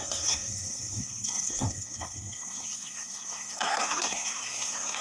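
Steel ladle stirring turnip chunks in watery gravy inside an aluminium pressure cooker: liquid sloshing, with sharp clinks of the ladle against the pot near the start, around two seconds in and around four seconds in.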